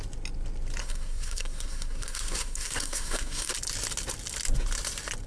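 A crinkly plastic snack wrapper being torn open by hand, crackling and crinkling in quick sharp bursts. There is one low thump a little before the end.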